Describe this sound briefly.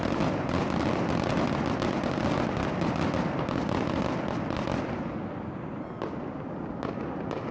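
Pyrotechnic display of on-building and aerial fireworks.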